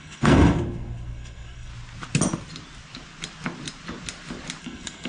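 Hammer blows on the steel body panel of a 1979 Ford F250, knocking out a dent: one hard ringing strike about half a second in, a second sharper strike past the two-second mark, then a run of quick light metallic taps, about four a second.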